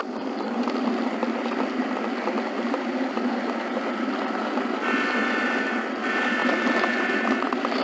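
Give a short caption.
Model locomotive sound decoder playing a running engine sound.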